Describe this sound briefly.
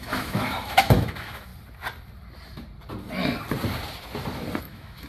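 Cardboard box and foam packing scraping and rustling as a tyred hub-motor wheel is pulled out.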